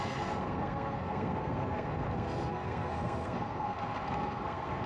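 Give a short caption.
Wind rushing over the microphone of a moving bicycle-mounted camera, mixed with steady tyre and road noise from riding along a paved path.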